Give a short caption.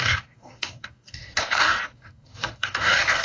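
Gloved hand handling a toy Lee-Enfield No. 1 Mk III blaster: irregular rubbing and rustling along the stock, broken by sharp clicks and taps of its plastic and metal parts.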